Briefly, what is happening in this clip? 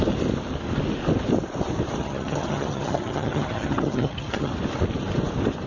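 Wind rushing over the microphone of a bicycle being ridden down a dirt trail, with the tyres rolling on the dirt and scattered rattles and clicks throughout.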